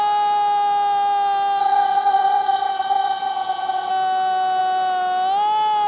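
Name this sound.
commentator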